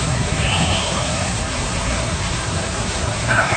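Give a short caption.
Wild turkeys gobbling.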